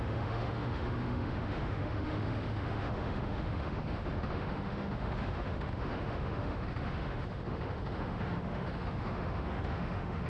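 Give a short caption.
Benelli TNT 25's single-cylinder engine running as the motorcycle rides along, its pitch shifting a little now and then, under heavy wind noise on the microphone.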